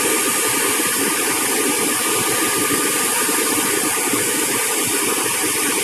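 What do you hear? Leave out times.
Steady jet-turbine hiss with faint high whining tones from a parked airliner.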